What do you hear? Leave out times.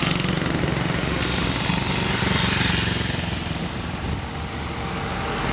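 A column of World War II-era military trucks and jeeps driving past one after another, their engines running steadily.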